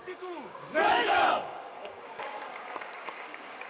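A team of men shouting together in one loud, brief cheer about a second in, breaking a hands-in huddle; then hall chatter with a few sharp slaps of hands.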